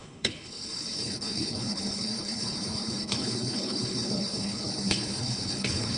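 A sharp click, then an inverter-driven electric motor starts and runs with a steady low hum and a high-pitched whine from the inverters. Three more sharp clicks come from the control board's buttons and relays.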